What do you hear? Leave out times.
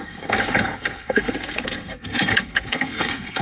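A plastic screen frame being pushed and fitted into a car's dashboard: rustling and rubbing with scattered clicks and knocks.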